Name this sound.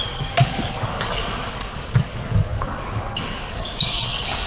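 badminton racket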